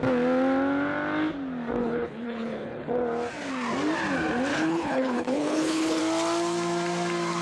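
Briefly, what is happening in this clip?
Classic Porsche 911 rally car's air-cooled flat-six being driven hard, the revs swinging up and down repeatedly with throttle and gear changes, with one long steady pull late on. Tyres squeal as the car slides through the hairpins.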